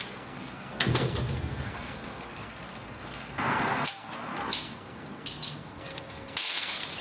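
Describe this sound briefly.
A bicycle being wheeled along, its rear freewheel ticking, among several knocks and clunks.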